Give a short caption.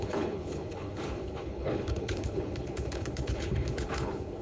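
Typing on a MacBook laptop keyboard.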